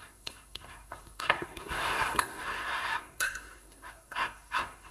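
Metal spoon stirring crumbly paneer filling in a glass bowl: soft scraping with scattered light clinks of the spoon against the glass.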